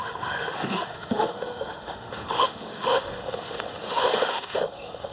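A dog barking several times, short separate barks spread over a few seconds.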